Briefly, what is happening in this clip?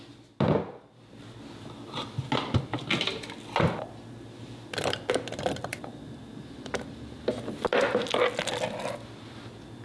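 A metal spoon clinks and scrapes against a glass loaf pan as thick mashed sweet pumpkin batter is scooped in. The result is a run of irregular knocks and clinks.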